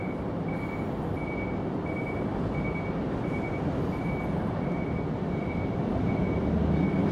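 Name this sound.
reversing alarm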